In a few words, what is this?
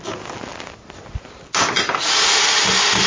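cordless drill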